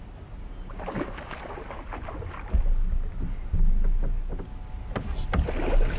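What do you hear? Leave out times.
A hooked fish splashing at the surface while being played from the bow of a fishing boat, in several irregular bursts of splashing.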